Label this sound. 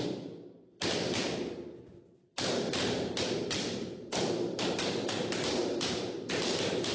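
balloon pop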